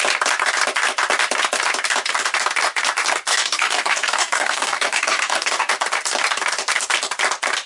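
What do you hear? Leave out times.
Crowd clapping.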